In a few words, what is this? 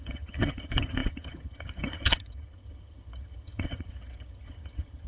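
footsteps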